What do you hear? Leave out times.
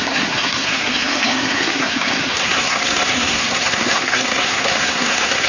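A small rock waterfall in a koi pond, splashing and trickling steadily into the pool.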